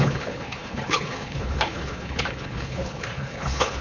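Footsteps of hard-soled shoes on a wooden stage floor: faint, separate clicks about every half second to second.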